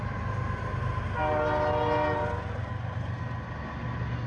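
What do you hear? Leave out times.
Freight train's diesel locomotive horn sounding several notes at once in four blasts, long, long, short, long, the pattern of a grade-crossing warning.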